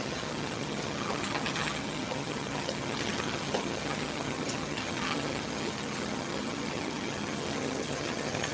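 A steady machine hum, with a few light clicks of metal tongs on a grill griddle as grilled potato slices are lifted off.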